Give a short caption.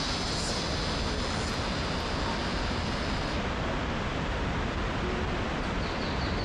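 Waterfall: a loud, steady rush of falling water.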